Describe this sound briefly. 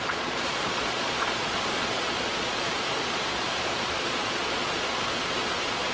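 Steady rushing hiss throughout.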